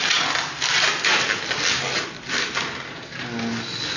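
Latex modelling balloon squeaking and rubbing in short, irregular bursts as it is twisted into bubbles by hand.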